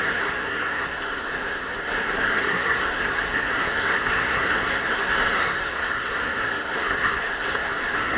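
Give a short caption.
Suzuki Let's 4 50cc scooter under way.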